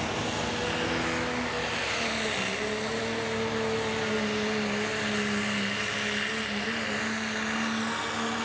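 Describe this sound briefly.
Diesel engine of a pro stock diesel four-wheel-drive pulling truck running flat out under load while it drags the pulling sled, with a thin high whistle over the engine note. The engine note holds steady and sags slowly as the sled bears down.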